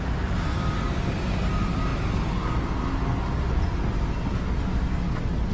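Steady airliner cabin noise in flight: the constant drone of the jet engines and rushing air, heaviest in the low end.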